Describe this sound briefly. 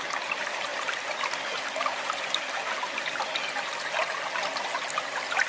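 Forest stream flowing: a steady babble of running water with many small splashes and trickles.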